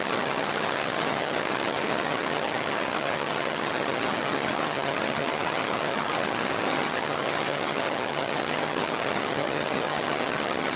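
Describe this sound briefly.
A clear, shallow river running over a stony bed.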